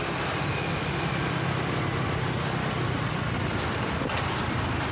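Steady ride noise aboard a moving motorbike: the engine and rushing road noise, with other motorbikes around in traffic.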